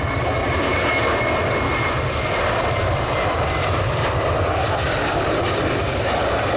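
Jet airliner engines running loud and steady on the runway or in the climb-out, with a thin high whine that fades about halfway through.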